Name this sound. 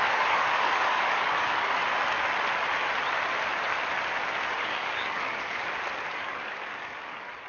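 applause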